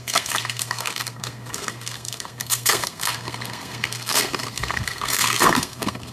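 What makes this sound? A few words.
card pack wrapper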